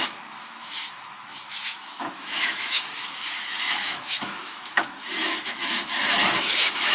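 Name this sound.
hand sanding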